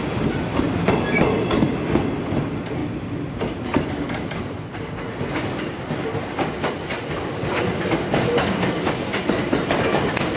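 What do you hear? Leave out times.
A 115-series electric multiple unit passes close by, its wheels clattering over the rail joints.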